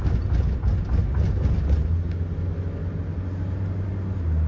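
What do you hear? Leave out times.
Steady low drone inside a moving car's cabin: engine and road noise while driving.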